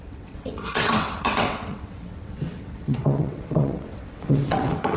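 Scissors snipping through the tied end of a warp and being set down on a table, then a few dull knocks and a brief rustle as the warp threads are gathered on a wooden tabletop loom. Two sharp clicks come about a second in, the duller knocks near the middle.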